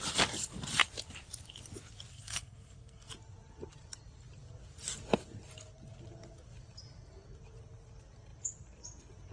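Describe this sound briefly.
Macaque eating green plant stems and leaves close by, with irregular sharp crunches and bites amid the rustling of the vines it is handling.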